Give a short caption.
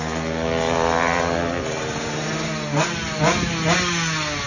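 Drag-racing motorcycle at full throttle on the strip.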